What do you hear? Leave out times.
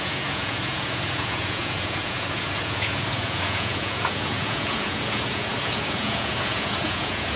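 Steady hiss of heavy rain.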